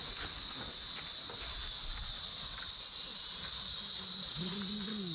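Steady, high-pitched chorus of insects in the forest, unbroken throughout, with a short human voice sound near the end.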